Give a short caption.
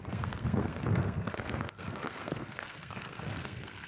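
Typhoon wind gusting across the microphone, with rain pattering.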